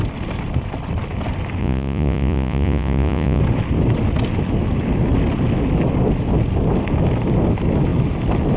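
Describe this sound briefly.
Mountain bike rolling fast down a rocky singletrack: tyres crunching over loose stones with many clicks and knocks as the bike rattles over rocks, and wind buffeting the microphone.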